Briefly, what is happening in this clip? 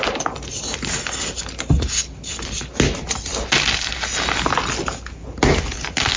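Blocks of Ader gym chalk being snapped and crushed by hand.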